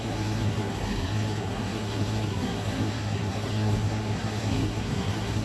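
Steady low mechanical hum with an even hiss over it, unchanging throughout.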